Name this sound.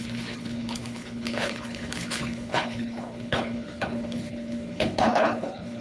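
paper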